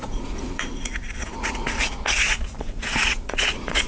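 Light handling of a small plastic pot of embossing powder and paper on a craft tray: one sharp click a little under a second in, then several short, soft scrapes and rustles.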